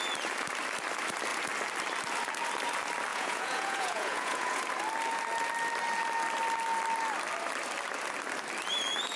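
Audience applauding steadily, a dense patter of clapping hands, with a few drawn-out high calls held over the clapping.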